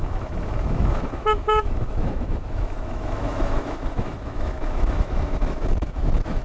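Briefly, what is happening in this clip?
Motorcycle running at low speed, with a heavy wind rumble on the rider's microphone.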